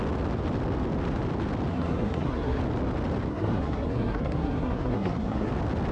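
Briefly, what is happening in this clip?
Steady low roar of highway driving at speed: tyre and wind noise, with a semi truck pulling a dump trailer running alongside. The level stays even throughout, with no horn, gear change or engine note standing out.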